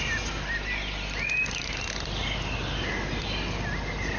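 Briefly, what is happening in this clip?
Small birds chirping.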